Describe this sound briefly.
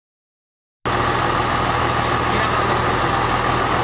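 A vehicle engine idling steadily close by.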